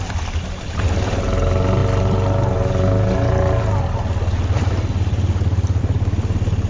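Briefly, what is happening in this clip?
Honda 520 ATV's single-cylinder engine running steadily as it wades through deep creek water, its note rising and falling at times.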